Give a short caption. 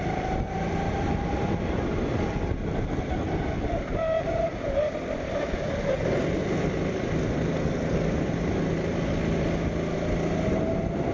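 Go-kart engine under load.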